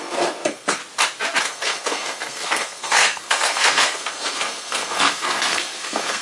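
Irregular taps, clicks and rustling of things being handled on a wooden desk, with a person moving close by.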